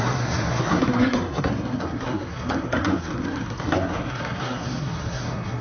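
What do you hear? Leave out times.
Link-Belt 330LX excavator's diesel engine running steadily under hydraulic load, while its scrap-shear attachment scrapes, knocks and clanks against scrap steel rebar and plate.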